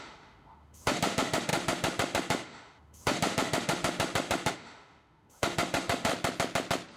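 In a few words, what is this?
machine gun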